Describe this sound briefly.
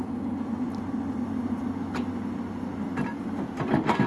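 Hyundai 215L crawler excavator's diesel engine running steadily under digging load.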